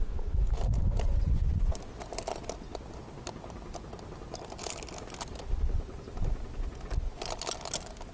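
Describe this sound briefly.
Tree climber's metal climbing hardware being handled: carabiners and rope devices clinking in scattered light clicks and short jingles.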